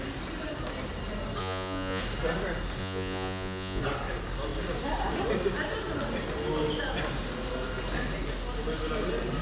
Uilebomen, Den Haag, Nederland - Turfmarkt
Pedestrians, cyclists and a violist at the Turfmarkt; a passageway between the Central Station and the city centre.
Binaural recording